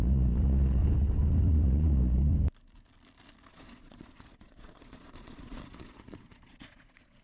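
Motorcycle engine running steadily as the bike rides, a loud low rumble that cuts off abruptly about two and a half seconds in, leaving only faint quiet background.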